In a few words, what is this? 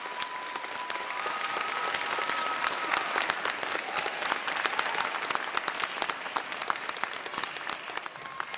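audience applause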